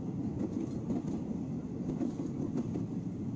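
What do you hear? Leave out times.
Train running on the track.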